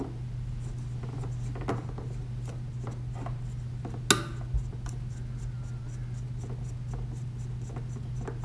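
Small clicks, scrapes and rubbing as robot kit frame parts are handled and fitted by hand, with one sharp click about three and a half seconds in. A steady low hum runs underneath.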